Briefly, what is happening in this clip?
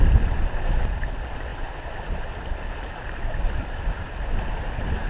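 Steady rush of flowing river water.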